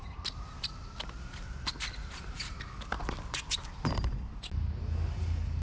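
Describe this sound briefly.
Tennis ball bouncing on a hard court and struck by racquets: a string of sharp knocks, some close together.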